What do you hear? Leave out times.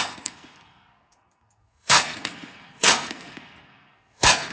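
Semi-automatic AR-15 rifle fire.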